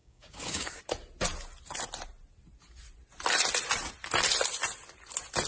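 Blue slime being squeezed and pressed by hand, giving bursts of crackling, popping squelches. The crackling comes in short bursts at first and grows louder and denser about halfway through.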